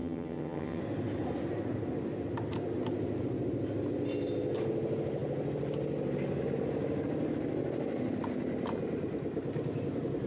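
An engine running steadily, growing a little louder in the middle. Over it come a few light metallic clicks from a socket wrench tightening the clutch pressure-plate bolts.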